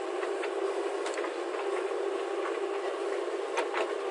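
Heavy diesel engine running steadily, with a few short sharp clicks or knocks about a second in and again near the end.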